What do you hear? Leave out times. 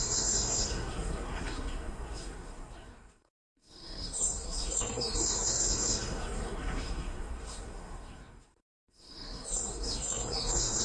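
A short birdsong recording looped over and over.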